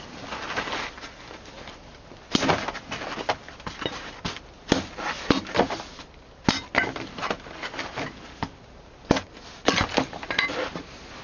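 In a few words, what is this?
knocks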